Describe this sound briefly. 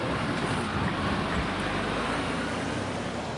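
Mercedes-Benz semi-trailer truck driving up and over a railway level crossing close by. Its diesel engine and tyres grow louder as it approaches.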